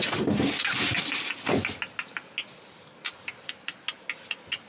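Kissing sounds from pursed lips given to a pet budgerigar perched on a finger: a soft rustle at first, then a run of short, high kiss smacks, about three a second.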